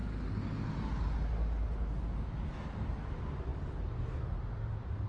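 City street noise: a steady low rumble, like passing traffic, under a general hiss, swelling slightly about a second in.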